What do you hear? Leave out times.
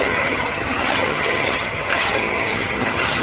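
Cordless stick vacuum cleaner running as it is pushed over a wooden floor.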